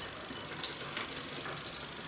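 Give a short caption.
Hands pressing and rolling a sticky lump of date paste in chopped nuts on a plate: a quiet, crackly rustle of nut pieces with scattered small clicks.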